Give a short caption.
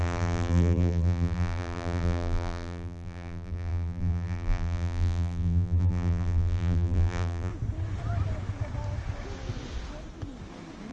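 Wind noise rumbling on the microphone of a camera carried down a ski slope at speed.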